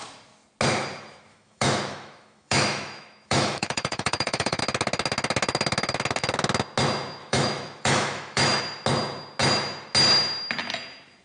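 Hand hammer striking a thin steel rod on an anvil, each blow ringing. A few single blows come first, then a fast run of rapid blows for about three seconds, then more single blows, about two a second. The cold steel is being hammered until it glows red hot, the trick for lighting a forge without matches.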